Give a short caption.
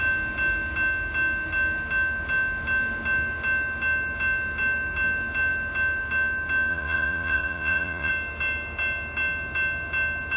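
Auto Train enclosed auto carrier cars rolling past with a low rumble, under the steady ringing of a railroad grade-crossing bell.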